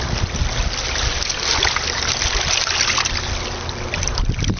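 Shallow water splashing and trickling around hands holding a large walleye in the water to release it, over a low steady rumble.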